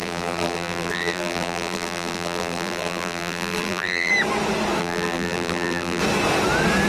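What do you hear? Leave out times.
Several gas chainsaws revving over and over, their engine notes rising and falling over one another, with a few short shrill cries from the crowd cutting through.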